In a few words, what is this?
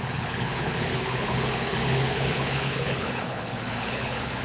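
SUV engine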